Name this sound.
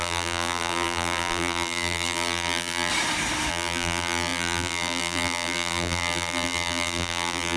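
freight train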